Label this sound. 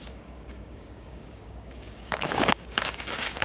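rustling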